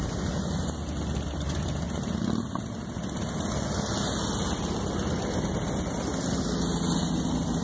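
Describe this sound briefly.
A group of motorcycle engines idling together, a steady running sound without pauses.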